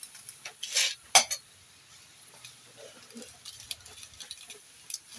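Crackling and popping from a wood-fired drum stove and the wok of vegetables cooking on it: scattered faint clicks, with a short hissing crackle and then one sharp, louder pop about a second in.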